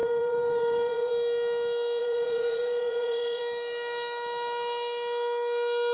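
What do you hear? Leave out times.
ASC T-128 outdoor warning siren sounding a steady single-pitch tone, the Full Alert signal.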